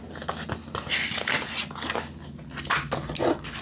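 Paper pages of a school notebook being leafed through: soft rustling with a few brief, sharp page flicks, the clearest about one and a half seconds in and near three seconds.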